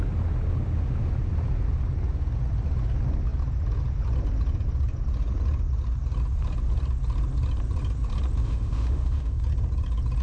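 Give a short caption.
Cessna 182B's six-cylinder Continental O-470 engine and propeller running at low power during the landing rollout and taxi, over a steady low rumble.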